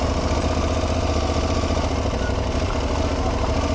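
Motorcycle engine idling steadily, with a constant low rumble.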